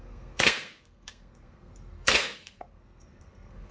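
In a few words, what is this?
rifle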